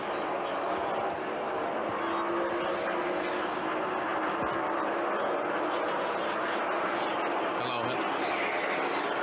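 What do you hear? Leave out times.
NASCAR Winston Cup stock cars' V8 engines running at racing speed around the oval, with cars passing and their pitch rising and falling as they go by.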